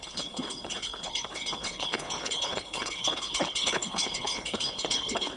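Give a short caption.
A school handbell rung rapidly and without pause.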